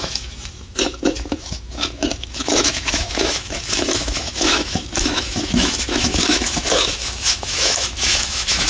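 Screwdriver prying the metal lid off a can of glazing putty: repeated scraping and small clicks of steel on the lid rim, with one sharper click near the middle.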